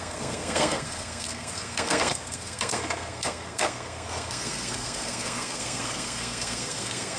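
Kitchen clatter: about five sharp knocks of kitchenware over a steady low hum, the hum dropping away about halfway through.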